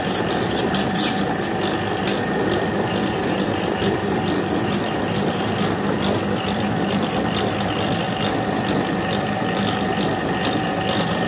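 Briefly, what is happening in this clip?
Electric dough-beating machine running steadily, its motor and drive giving a constant hum with a fast, uneven clatter as the turning shaft churns cooked rice-flour dough for vermicelli in a metal bowl.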